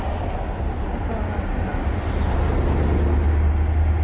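Traffic and road noise heard from inside a moving car with the windows open: a steady low rumble that grows a little louder in the second half.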